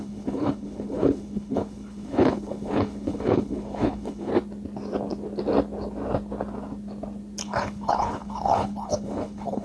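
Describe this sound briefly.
Close-up crunching and chewing of refrozen shave ice.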